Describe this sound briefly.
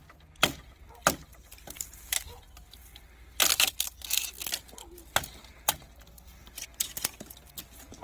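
A run of irregular sharp knocks and clinks, like utensils and dishes being handled.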